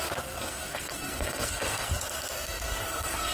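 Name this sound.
log splitter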